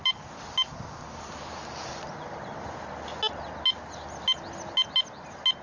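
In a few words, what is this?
metal detector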